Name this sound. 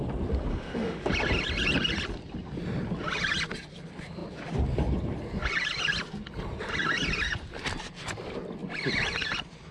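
fishing reel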